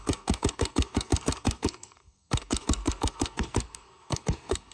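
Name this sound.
paintball gun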